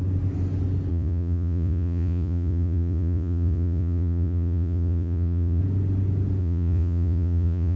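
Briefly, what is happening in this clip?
Car engine and road noise heard from inside the cabin while driving: a steady low drone.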